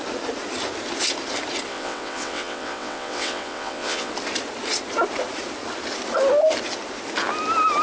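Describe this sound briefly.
Newborn puppies nursing: faint, scattered clicking suckling sounds.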